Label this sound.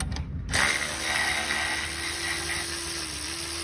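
impact wrench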